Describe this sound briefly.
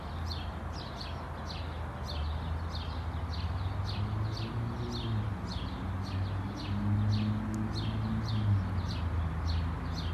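Diesel locomotives of an approaching CSX intermodal freight train rumbling, growing steadily louder as the train nears.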